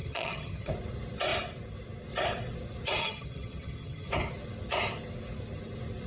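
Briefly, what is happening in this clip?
Kitchen dishes and utensils clinking and knocking: about a dozen separate hits at irregular intervals, each ringing out briefly.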